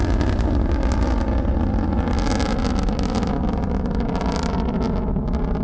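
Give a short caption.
Rocket motor at liftoff and climb-out.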